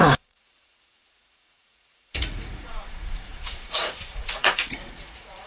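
A man's brief wordless vocal sound, picked up close on the race caller's microphone, in the first moment. The sound then cuts to dead silence for about two seconds, then returns as faint, indistinct background noise with a few soft clicks.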